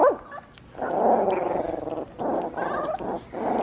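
Young chocolate Labrador puppies feeding from a pan of puppy mush: a short rising-and-falling whimper at the start, then a run of rough little growls and grunts mixed with wet slurping as they eat.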